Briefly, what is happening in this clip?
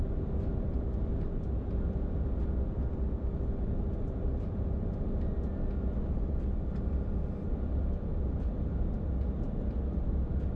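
Heavy tractor-trailer truck heard from inside its cab while driving: a steady low engine drone and road noise with a constant hum.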